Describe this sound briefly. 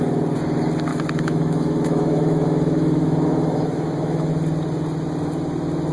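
A steady low hum.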